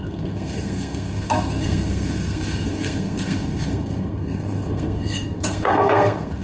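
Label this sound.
puffed rice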